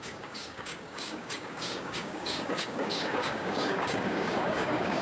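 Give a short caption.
Steam locomotive working a goods train past at close range.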